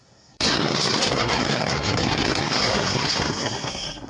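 Loud wind roar and buffeting on a helmet-mounted camera's microphone as the motorcycle pulls away, crackling and distorted. It starts abruptly about half a second in and fades out near the end.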